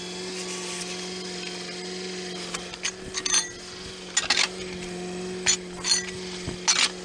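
Sharp metal clanks and clinks of tow-truck wheel dollies being worked off a car's wheels, scattered through the second half, over a steady low hum.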